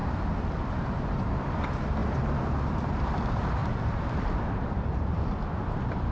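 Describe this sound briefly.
Downtown street traffic: a steady wash of passing cars and engine noise.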